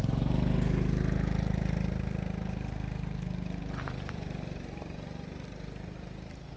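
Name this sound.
motorcycle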